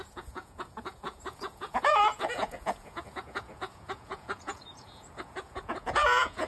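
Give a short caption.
A flock of chickens clucking, with many short clucks throughout and three louder, wavering squawks.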